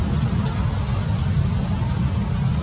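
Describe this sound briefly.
Outdoor forest ambience.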